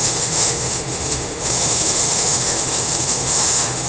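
Thin plastic takeout bag crinkling and rustling in several bursts as it is handled.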